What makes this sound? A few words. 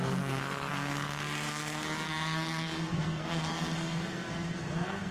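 race car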